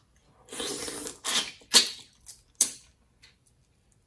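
Close-up mouth sounds of eating snow crab meat with sauce: a drawn-out slurp about a second in, then a few short wet smacks.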